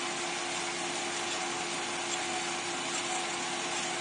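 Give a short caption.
Small CNC lathe drilling into a spinning metal bar with a turret-mounted twist drill: a steady whine from the spindle and drive, with the hiss of the drill cutting.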